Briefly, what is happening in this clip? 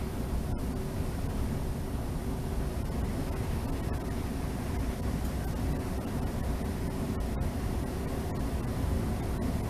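Steady running noise inside an electric train's driver's cab at about 120 km/h: wheels rolling on the rails and air rushing past, with a faint steady hum.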